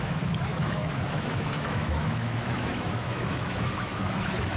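Rushing water of a fast wave river, rapids and waves churning close around the swimmer.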